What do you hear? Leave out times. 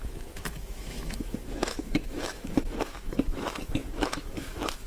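Close-miked biting and chewing of soft, powdery ice dusted with matcha and buckwheat powder: a dense, continuous run of crisp crunches and crackles.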